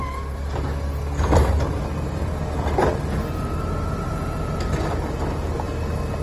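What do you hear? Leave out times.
Mack LEU garbage truck's diesel engine running steadily while its Labrie Automizer automated arm grabs a wheeled cart, lifts and empties it into the hopper, and sets it back down.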